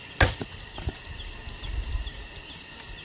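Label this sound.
wood chopping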